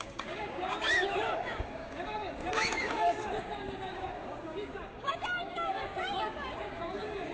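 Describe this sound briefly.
Indistinct voices and chatter in a large sports hall.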